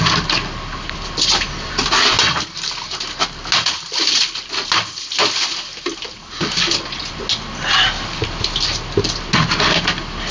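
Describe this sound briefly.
Plastic gallon water jugs being set down and handled, and a Cold Steel Heavy Machete chopping into a water-filled jug with water splashing out. A string of knocks and sharp impacts.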